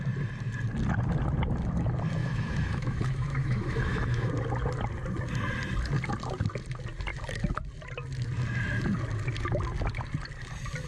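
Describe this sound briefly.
A scuba diver's regulator breathing, heard underwater.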